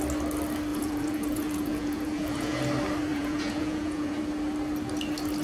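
Very thick kiwi-and-avocado smoothie pouring slowly from a blender jug into glass jars, over a steady hum. A few faint clicks come in the second half.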